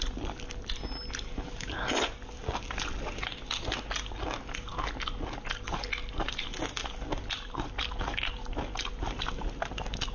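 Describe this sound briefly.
Close-miked eating: dense biting, crunching and chewing on shell-on seafood, with a few louder sucking sounds at the shells.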